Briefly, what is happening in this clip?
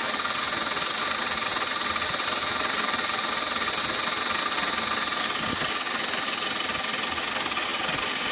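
CNC milling machine running an end mill through clear plastic in a finishing pass that cleans up the first rough cut, a steady hiss of cutting under a high spindle whine.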